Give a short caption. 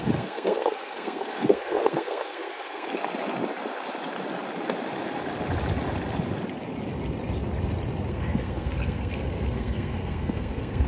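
Kidney and vegetables sizzling in a large wide steel pan over a wood fire.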